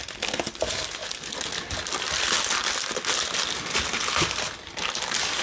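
Plastic courier mailing bag crinkling and rustling as hands pull letters out of it, a continuous run of small crackles with one sharper crackle about four seconds in.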